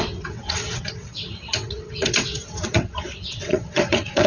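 Irregular clicks and knocks as a hand handles wires and parts around a CRT TV's circuit board, about seven at uneven intervals, the loudest just before the end.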